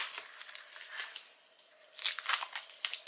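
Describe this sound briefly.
Masking tape being peeled off the edges of watercolour paper, making ripping hisses.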